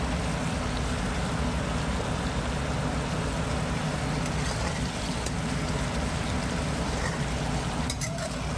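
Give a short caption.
Sauce bubbling and sizzling around chicken wings in a stainless steel wok on high heat as it reduces.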